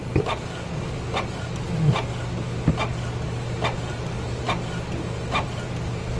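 Canon G1010 inkjet printer printing a nozzle check pattern: short clicks about twice a second over a low hum, then a motor whirring near the end as the sheet is fed out.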